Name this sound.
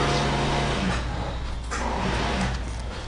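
scissors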